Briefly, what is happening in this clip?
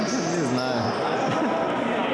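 Echoing sports-hall ambience: players' voices calling out and a ball bouncing on the hall floor, with a few short high squeaks.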